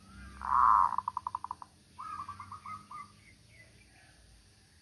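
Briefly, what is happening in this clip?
Caged zebra dove decoy cooing: about eight short bursts of fast staccato coos, a few of them much louder, with faint chirps of other birds in between.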